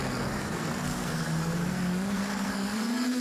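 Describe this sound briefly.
Quadcopter's brushless motors and propellers running at speed, with heavy rushing air noise on the on-board camera's microphone; the motor pitch wavers as the throttle changes.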